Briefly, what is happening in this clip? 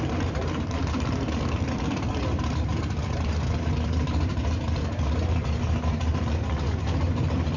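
Pro-mod drag car's V8 engine idling loud and steady, with no revving.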